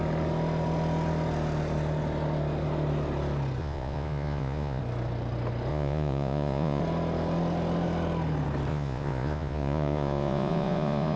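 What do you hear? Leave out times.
Quad bike (ATV) engine running under way on a dirt trail, its pitch climbing and dropping several times as the throttle is opened and eased.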